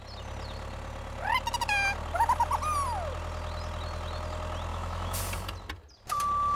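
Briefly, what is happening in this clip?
Tractor engine running steadily.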